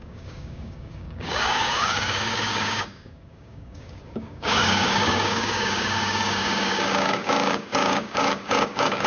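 Milwaukee M18 cordless impact driver driving a self-tapping screw into the sheet-metal flange of a car's underbody. It gives a run of about a second and a half, then a longer steady run, then a string of short trigger bursts as the screw is snugged down on the ground terminal.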